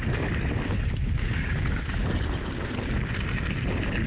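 Wind buffeting the microphone over mountain bike tyres rolling on loose gravel, with scattered small clicks and rattles from the bike on the rough track.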